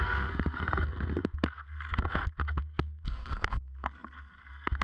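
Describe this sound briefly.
Classic cross-country ski gliding in the track, heard through a camera mounted on the ski: a steady scraping hiss over a low rumble.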